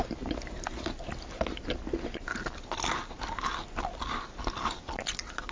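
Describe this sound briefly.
Close-miked biting and chewing of a spoon-shaped sweet: a quick run of sharp mouth clicks and smacks.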